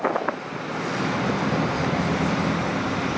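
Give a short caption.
Caterpillar 390FL hydraulic excavator's diesel engine working under load as it operates a clamshell dredging bucket.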